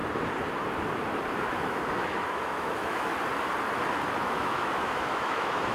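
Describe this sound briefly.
Four jet engines of a Boeing 747-400 freighter at takeoff thrust: a steady, unbroken roar as it lifts off and climbs away.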